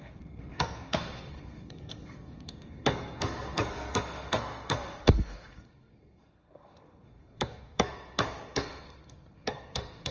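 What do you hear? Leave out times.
Hammer striking a steel punch to knock broken bearing rollers out of a destroyed king pin bearing in a Toyota forklift steering knuckle: two sharp metallic strikes.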